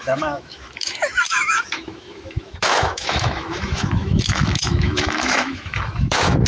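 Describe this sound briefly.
Handgun shots.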